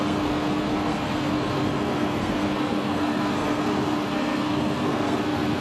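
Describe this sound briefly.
Steady engine noise of airfield machinery running.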